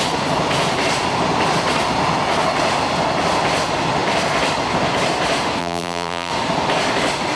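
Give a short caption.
Long freight train of container wagons passing at speed, its wheels clattering steadily and rhythmically over the rail joints.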